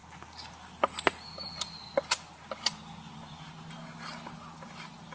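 Wood campfire crackling with a run of sharp pops and clicks, the loudest a little after half a second in and again around one and a half to two and a half seconds in, while split logs knock as they are stacked around the fire.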